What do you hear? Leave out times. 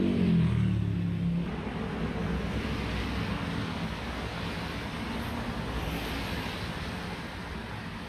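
A motor vehicle passes close by.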